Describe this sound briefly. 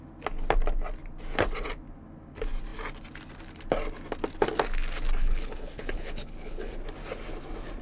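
Hands unpacking a pen display's accessories.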